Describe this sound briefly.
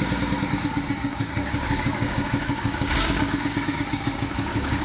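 A bare engine on a test stand running steadily at idle, with a fast, even firing beat. A few short hissing bursts come through it.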